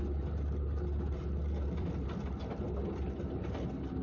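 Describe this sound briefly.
Off-road vehicle's engine running under way.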